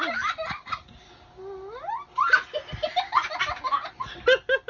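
Baby giggling and laughing in quick high-pitched bursts, with a rising squeal about one and a half seconds in, followed by another run of laughter.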